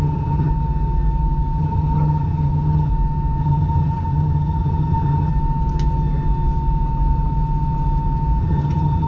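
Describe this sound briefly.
Airbus A319 cabin noise while taxiing: a steady low rumble from the jet engines at idle, with a constant high whine throughout.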